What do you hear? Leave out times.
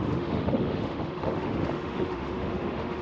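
Steady wind rushing over the microphone, mixed with road noise, while riding an Inmotion RS electric scooter.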